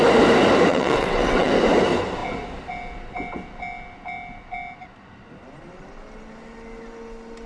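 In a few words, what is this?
level crossing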